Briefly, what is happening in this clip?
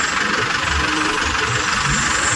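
Mahindra Arjun Novo tractor's diesel engine idling steadily.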